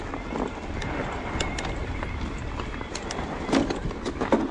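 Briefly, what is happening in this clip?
Mondraker Crafty electric mountain bike rolling down a rocky trail: tyres crunching over loose stones, with frequent knocks and rattles from the bike and a low rumble of wind on the microphone.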